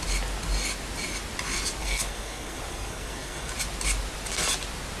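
Small paintbrush scraping and dabbing red flocking glue inside a wooden drawer: a run of short, quiet strokes, the loudest about four and a half seconds in.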